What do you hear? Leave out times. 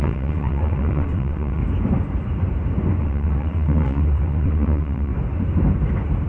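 Anjasmoro passenger train heard from inside a coach while it runs at speed: a steady low rumble of wheels on the rails, with faint clicks scattered through it.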